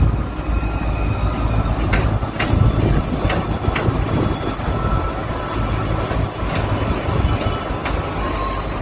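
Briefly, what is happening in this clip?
Diesel train engine running with a low throb.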